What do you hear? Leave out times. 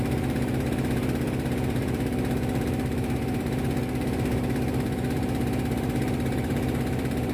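Boat engine running steadily while the boat is under way, an unchanging hum with no change in speed.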